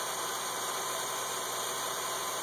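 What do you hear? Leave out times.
Nissan 300ZX twin-turbo 3.0 L V6 (VG30DETT) running at idle during a coolant-funnel test for a suspected head gasket leak. The idle speed steps up a few times.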